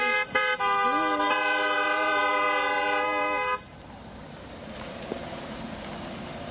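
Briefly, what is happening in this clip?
Car horns honking as a line of cars drives past.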